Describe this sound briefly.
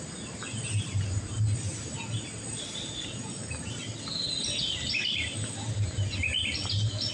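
Small birds chirping in short, quick clusters, again and again, over a steady faint high tone. Low rumbles on the microphone come and go underneath.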